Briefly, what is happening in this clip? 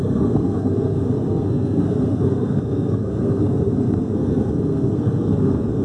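Steady low drone inside the cabin of an ATR 72-600 turboprop airliner climbing after takeoff. Its engines and propellers run evenly throughout.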